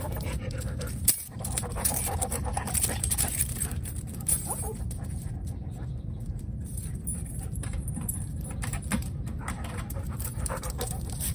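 A dog panting, over a steady low rumble, with many short sharp clicks scattered through it. A short tone rises and falls once near the end.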